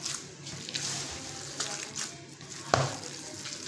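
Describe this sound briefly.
Hand kneading a wet minced-chicken and gram-flour kofta mixture in a glass bowl, with soft irregular squishing and rustling.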